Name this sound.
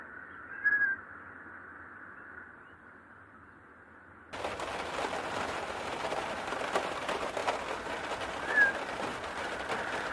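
rainstorm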